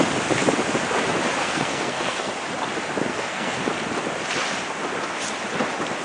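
Wind buffeting the microphone over the rush and splash of choppy seawater, with a louder surge near the end.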